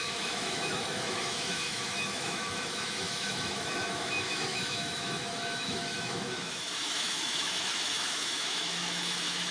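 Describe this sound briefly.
Narrow-gauge coal-fired steam locomotive hissing steadily, a continuous rush of escaping steam.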